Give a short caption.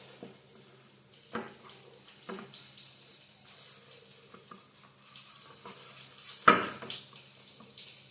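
Hand kneading soft maida dough in a stainless steel bowl: quiet squishing and pressing, with a few sharp knocks against the steel.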